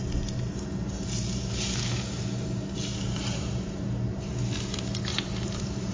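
Super hot olive oil poured over a steamed whole black sea bass topped with sliced green onion and ginger, sizzling as it hits. The hiss comes in two spells, about a second in and again past the middle, with scattered crackles.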